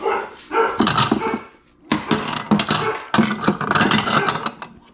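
Dogs barking in repeated loud bursts, worked up and freaking out.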